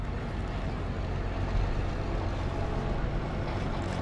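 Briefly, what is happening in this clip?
Steady outdoor rumble of road traffic with a constant low hum underneath.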